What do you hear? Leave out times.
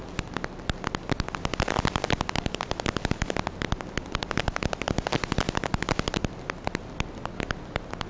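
Crackling static on an analog FPV video link's audio channel.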